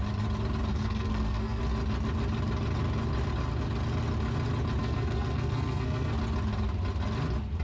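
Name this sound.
race car engine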